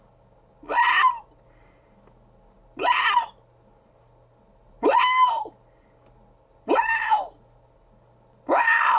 Sound effects > Animals
TOONAnml-Blue Snowball Microphone, MCU Fox, Howl, Human Imitation Nicholas Judy TDC
A fox howl. Human imitation. Sounds almost realistic.